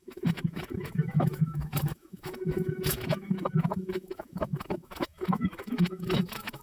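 Scattered light clicks and taps of hands working at a wooden pallet, with footsteps on a concrete floor, over a faint steady hum.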